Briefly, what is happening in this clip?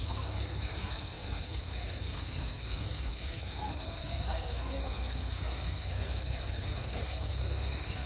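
Night-time insect chorus: crickets trilling in one steady, unbroken high-pitched tone.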